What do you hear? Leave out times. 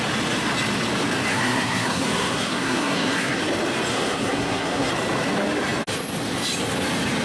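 Double-stack intermodal freight train rolling past: steady noise of steel wheels on rail and passing well cars, with a few brief high squeals from the wheels.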